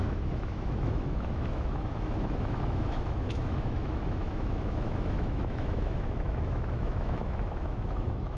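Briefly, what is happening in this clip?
Steady wind rumble buffeting a GoPro Hero10's microphone as a bike courier rides, with road and traffic noise beneath it and a few faint ticks.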